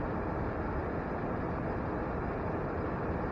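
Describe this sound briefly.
Steady in-flight noise on the flight deck of an Embraer E175 airliner: an even rush with no change in pitch.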